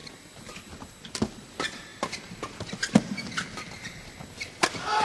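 Badminton rally: rackets striking the shuttlecock in a fast exchange, about ten sharp hits spaced unevenly, roughly every half second. Crowd noise starts to swell near the end.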